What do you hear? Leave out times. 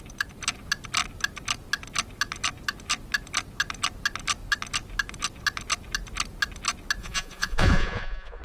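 A clock ticking rapidly and evenly.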